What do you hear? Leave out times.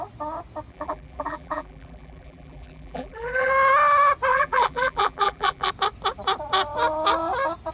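Chickens clucking.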